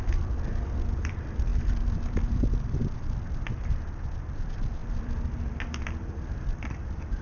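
Broken piston fragments clicking against each other and on concrete as they are handled and set down. There are a few scattered sharp clicks over a low steady rumble.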